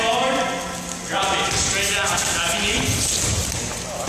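Voices talking in a large gym hall, with soft low thuds of people dropping onto their knees on padded mats about three seconds in.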